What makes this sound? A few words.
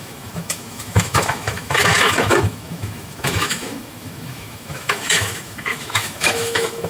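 circuit board handling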